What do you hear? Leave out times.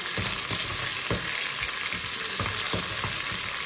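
Onions sizzling in hot oil in a pan.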